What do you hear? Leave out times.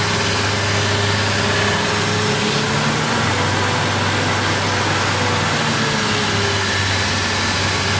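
2x72 belt grinder running with a steel knife blade pressed freehand against a worn abrasive belt, a loud steady grinding hiss over the motor's whine.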